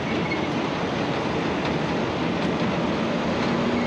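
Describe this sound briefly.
Dump truck driving, heard from inside the cab: a steady engine drone over road and rattle noise.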